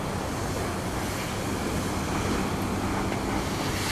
A Car Wash, Sacramento, CA, USA - Washing Cars During a Four Year Drought
Recorded on sidewalk outside of carwash. Used a handheld Sony ICD-UX533. This car was has self-washing stalls and the automatic kind. The primary sound heard is the dryer jets in the automatic automatic washing.
12 August 2015, ~14:00